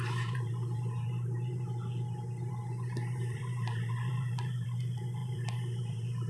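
Pot of tapioca pearls boiling in water under a steady low hum; a spoon stirs and scrapes in the pot briefly at the start, then a few faint ticks.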